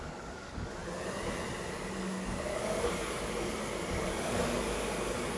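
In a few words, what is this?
ski ergometer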